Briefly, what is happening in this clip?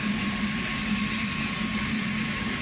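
Rice mill machinery running.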